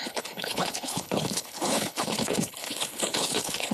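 A parcel being opened by hand: packing tape ripped off a cardboard box, with paper wrapping crinkling, in a continuous run of irregular rips and crackles.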